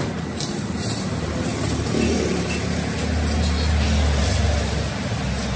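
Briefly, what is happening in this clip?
CNC metal-cutting machine cutting a pattern through steel plate: steady mechanical running noise.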